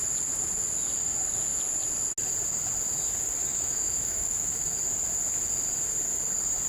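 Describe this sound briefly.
A chorus of insects singing in one steady, high-pitched drone, with a few brief breaks.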